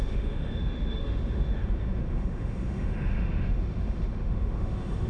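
Steady wind rumbling on the microphone, a loud low buffeting noise.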